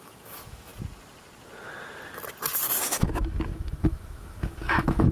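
Handling noise from a small diecast model aircraft being picked up and turned over in the hand. A short rustle is followed by a sharp knock, then small clicks and bumps, with another knock near the end.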